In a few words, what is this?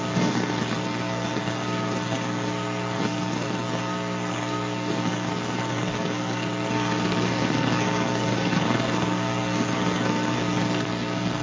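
mains hum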